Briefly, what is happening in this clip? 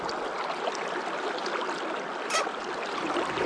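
River water running steadily.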